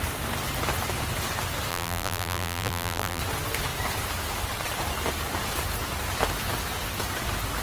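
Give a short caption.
Steady rain pattering on leaves and ground, many small drop ticks over an even hiss, with a low rumble underneath.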